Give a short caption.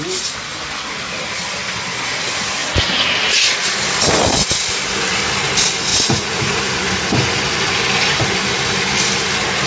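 Steady hiss of water escaping from a freeze-burst fresh-water pipe.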